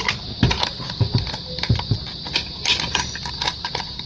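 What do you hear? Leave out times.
Irregular light clicks and knocks of plastic parts being handled and fitted together on the housing of a Mondial Black Gold hot air brush under repair.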